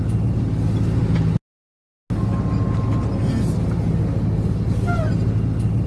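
Steady low drone of a car's engine and road noise heard from inside the cabin while driving, with a brief falling squeak about four and a half seconds in. The sound cuts out completely for about half a second around one and a half seconds in.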